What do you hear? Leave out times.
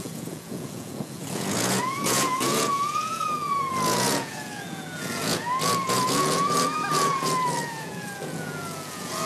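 Ford Model T speedsters' four-cylinder flathead engines revving up and down on the track, the pitch rising and falling several times.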